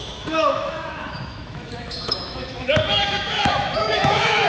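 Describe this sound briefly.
Basketball game on a gym's hardwood court: the ball bouncing as players dribble and move it up the court, under continuous indistinct shouting from players and spectators that echoes in the large hall.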